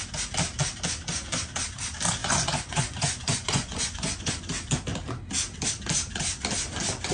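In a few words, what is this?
spray bottle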